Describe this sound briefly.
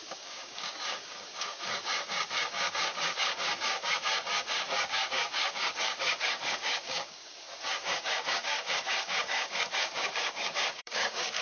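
Hand saw cutting through wood in rapid, even strokes.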